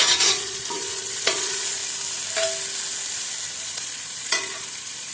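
Sliced bell peppers and aromatics sizzling in oil in a stainless steel pot. A slotted metal spatula stirs and scrapes them, striking the pot with several ringing clinks.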